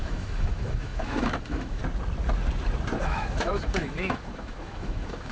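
Wind buffeting the microphone aboard a small boat at sea, a steady low rumble, with a couple of sharp knocks from gear handled on deck and faint voices.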